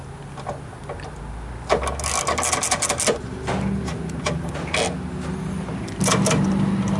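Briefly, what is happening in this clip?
Ratchet and 13 mm socket backing out the radiator's top mounting bolts: quick runs of ratchet clicking and metal tool clicks.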